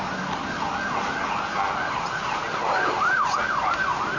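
Emergency vehicle siren in a fast up-and-down yelp, about three sweeps a second, growing louder in the second half.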